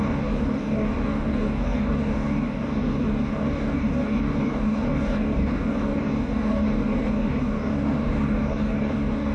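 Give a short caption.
Cessna 152's four-cylinder Lycoming O-235 engine and propeller running steadily in flight, a constant drone heard inside the cockpit.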